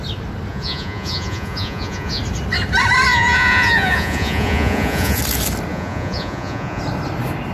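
Small birds chirping in short, repeated high notes over a steady low outdoor rumble. About three seconds in, a single call of about a second: a rooster crowing.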